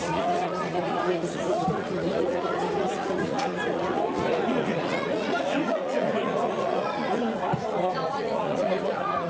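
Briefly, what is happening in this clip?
Crowd of spectators chattering, many voices talking over one another.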